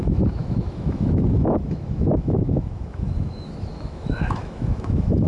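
Wind rumbling on the microphone, with several sharp knocks of a tennis ball being struck and bouncing on the hard court.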